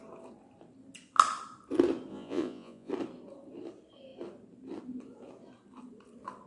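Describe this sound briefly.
A person eating string hoppers with dried-fish curry by hand.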